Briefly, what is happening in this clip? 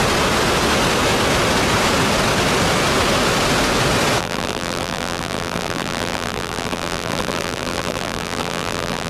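Floodwater pouring over a river weir and churning in the torrent below it: a steady, loud, unbroken rush.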